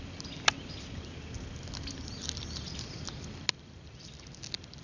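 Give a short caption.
A cat chewing a dead chipmunk.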